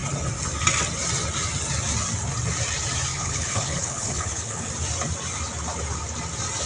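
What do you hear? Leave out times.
Chicken pieces with chopped onion and garlic frying in oil in a pan, a steady sizzle.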